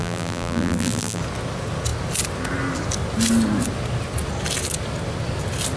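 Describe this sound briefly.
Wood fire crackling faintly under a wok of eggs simmering in dark braising sauce: scattered sharp clicks and pops, with a few short low blips.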